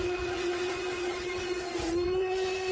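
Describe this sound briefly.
Battery-powered motor spinning the round bristle brush roller of a homemade boot cleaner, with scrubbing as a boot sole is rubbed against the brush.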